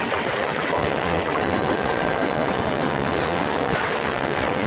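Steady rush of water and wind as a felucca sails along, with one light knock about a second in.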